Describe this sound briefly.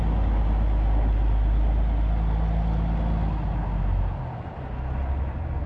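A Kenworth W900L's Cummins ISX diesel engine running at low revs while the truck manoeuvres and backs up to a trailer. Its note steps up and down several times.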